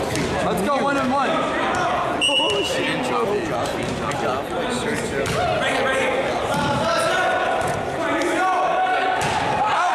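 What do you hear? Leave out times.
Players and spectators calling and shouting in a school gym, with volleyballs struck and bouncing on the floor.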